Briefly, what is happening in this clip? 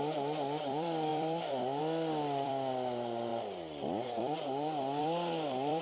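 A two-stroke chainsaw running loud, its engine pitch climbing and falling over and over as the throttle is opened and eased off.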